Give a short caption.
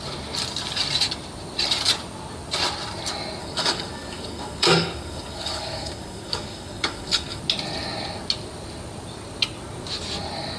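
Scattered clicks and knocks of kitchen work.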